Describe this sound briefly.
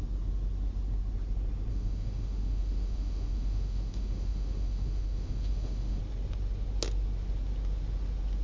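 Passenger ferry underway: a steady low rumble of its engines and hull heard aboard.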